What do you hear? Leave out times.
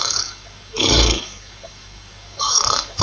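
A man fake snoring.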